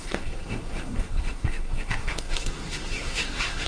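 Coloured pencil, a Derwent Drawing pencil, scratching on paper in short, quick strokes, several a second.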